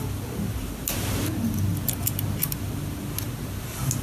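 Steel tweezers clicking against the metal of a round lock cylinder as small pins are picked out of it. There is one sharp click about a second in, then a few lighter ticks.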